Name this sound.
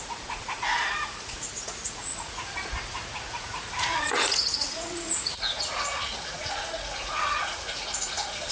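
pouring liquid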